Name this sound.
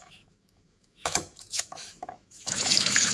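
water tap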